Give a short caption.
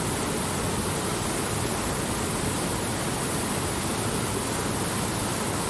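Fast mountain stream rushing over boulders: a steady, unbroken rush of white water.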